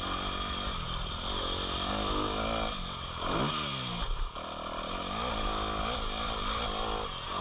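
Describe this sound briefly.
Motocross bike engine revving hard and backing off over and over, its pitch climbing and falling sharply with throttle and gear changes.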